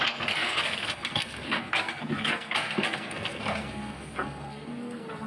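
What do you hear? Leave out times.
Caterpillar hydraulic excavator's bucket digging into a pile of soil.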